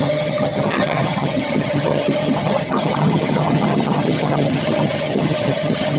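Tapered wooden table leg being screwed down by hand onto a pine board: irregular wood-on-wood rubbing and grinding as it turns, with sharp knocks about a half and two and a half seconds in.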